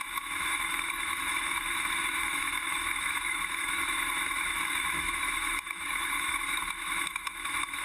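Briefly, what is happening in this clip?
BMW F800GS parallel-twin motorcycle engine running steadily as the bike rolls down a loose gravel track, with frequent small knocks from the rough ground.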